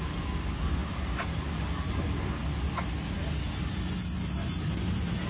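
Stainless steel TIG welding: a few faint ticks over a steady low rumble, then the arc burns with a steady hiss and buzz, strongest in the second half.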